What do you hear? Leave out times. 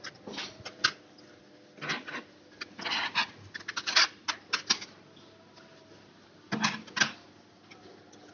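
Irregular clicks and clatters of small plastic and metal parts being handled: a laptop's slim optical drive being slid out of its bay and handled against a metal 2.5-inch drive caddy.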